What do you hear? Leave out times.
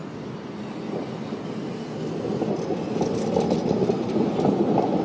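Tram running along its rails and passing close by.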